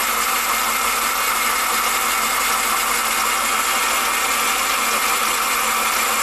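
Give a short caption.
AMA 714B mini lathe running with a solid titanium bar spinning in the chuck.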